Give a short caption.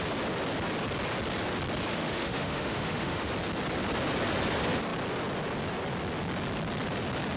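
Traditional-style mascletà: strings of firecrackers detonating in a dense, unbroken volley, the bangs blurring into one continuous rattle.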